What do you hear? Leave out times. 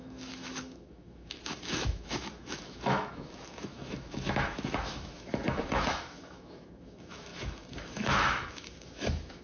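Pink Peachybbies slime being stretched, squished and pressed by hand into its plastic tub: irregular sticky crackles, pops and clicks.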